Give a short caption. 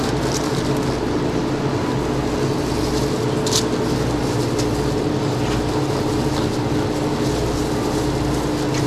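Steady machine hum with a low rumble, dotted with a few scattered clicks and light clatter.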